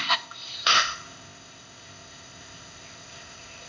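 Computer keyboard keystrokes: a few key presses in the first second, ending in one louder, sharper press about a second in as the typed command is entered. Quiet room tone follows.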